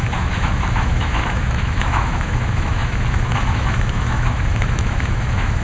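Steady rain falling, with many individual drops pattering on surfaces, over a constant low rumble.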